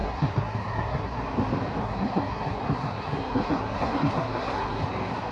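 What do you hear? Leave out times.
Passenger train running along the track, heard from inside the coach through an open window: a steady running noise with irregular knocking and rattling of the wheels.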